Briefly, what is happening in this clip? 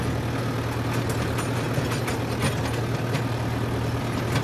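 Mahindra Yuvo 575 DI tractor's four-cylinder diesel engine running steadily, heard close up from the driver's seat as the tractor drives across tilled ground.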